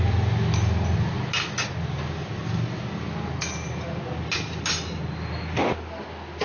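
A steel spoon clinking against a stainless steel mixer-grinder jar as whole spices are tipped in: several sharp, irregular clinks over a low steady hum.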